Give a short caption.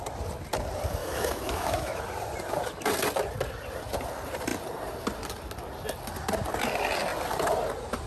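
Skateboard wheels rolling on a concrete bowl and flat concrete, with scattered sharp clacks of the board.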